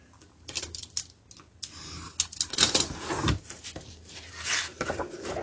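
Paper and a clear acrylic ruler being handled on a cutting mat: a few light clicks about a second in, then the paper scraping and rustling as it is lifted and moved.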